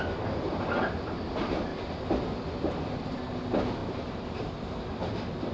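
Running sound of a JR 115 series 1000-subseries electric train heard from inside its motor car KuMoHa 115-1005: a steady rumble of wheels on rail with a few sharp knocks from the wheels passing over rail joints, the loudest about three and a half seconds in.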